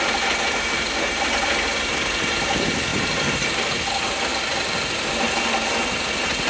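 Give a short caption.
Rear-mounted diesel engine of a Volvo B5TL Euro 6 double-decker bus idling, with the strange knocking sound from the engine that is in question, cause unknown.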